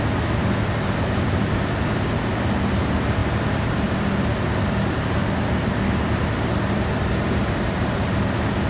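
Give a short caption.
Steady background rumble and hiss with a low hum, unchanging throughout, typical of urban traffic and machinery noise.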